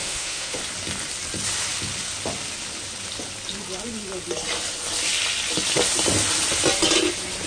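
Koi fish (climbing perch) sizzling as they fry in hot oil in a metal kadai, with a spatula knocking and scraping against the pan as the fish are turned. The sizzle swells louder in the second half.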